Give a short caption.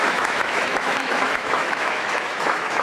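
An audience applauding. A few scattered claps come first.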